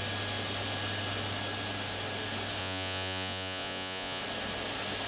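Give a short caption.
Fadal VMC4525HT CNC vertical machining center running, its spindle turning while the table moves under it.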